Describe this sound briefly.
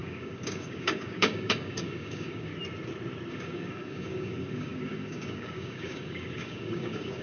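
Steady low background rumble.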